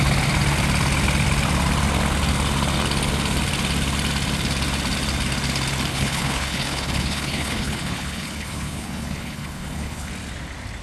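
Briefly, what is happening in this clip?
Aeroprakt A-22 LS ultralight's propeller engine running steadily as the plane taxis on grass.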